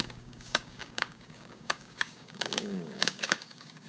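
Stiff clear-plastic blister pack being pried and flexed open by hand, giving an irregular string of sharp clicks and crackles.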